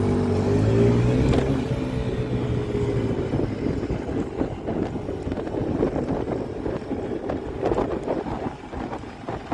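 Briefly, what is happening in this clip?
Motor scooter engine running and revving.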